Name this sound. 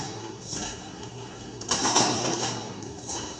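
hydraulic breaker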